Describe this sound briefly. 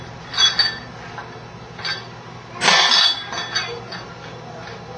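Steel hammer striking a deep-frozen aluminium cargo door lever lock on a cardboard-covered concrete floor: a string of irregular, hard metallic blows, each with a short clinking ring.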